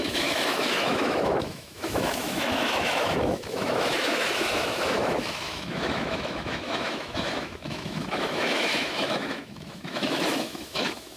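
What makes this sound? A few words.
snowboard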